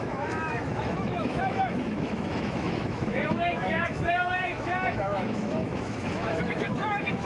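Several people's voices calling and shouting, not close to the microphone, in bursts over a steady outdoor noise haze, with wind on the microphone.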